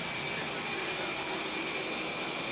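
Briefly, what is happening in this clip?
Steady loud rush and rumble with a high whine over it, the ground noise of a parked Airbus A320 at the gate with its auxiliary power unit and air conditioning running.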